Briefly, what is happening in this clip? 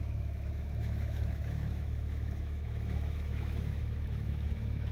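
Motorboat engine running steadily at low speed: a constant low hum with the rush of water beneath it.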